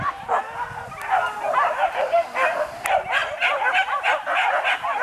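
A pack of hunting dogs yelping and barking together on the chase, many short, high yips overlapping in a constant rapid stream.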